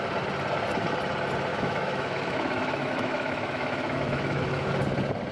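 Gas golf cart engine running steadily while the cart is driven.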